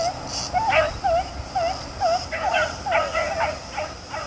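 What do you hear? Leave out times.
Hunting beagles giving tongue.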